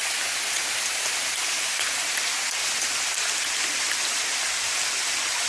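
Waterfall water falling and splashing: a steady hiss with scattered small ticks of drops.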